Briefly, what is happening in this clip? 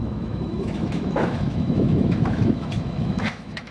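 Mini excavator's engine running with a steady low rumble while its bucket pulls at the twisted steel wreckage of a collapsed Ferris wheel, giving several sharp metal clanks and scrapes.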